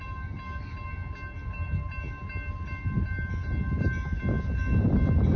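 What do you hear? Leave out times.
Level-crossing warning bell ringing steadily.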